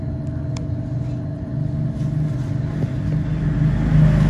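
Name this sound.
background rumble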